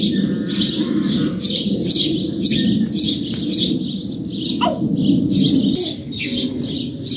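A small bird chirping over and over, short high chirps about two a second, with one lower falling note about four and a half seconds in, over a steady low hum.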